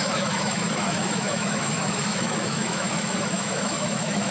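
Steady low rumble with hiss, under a thin constant high whine.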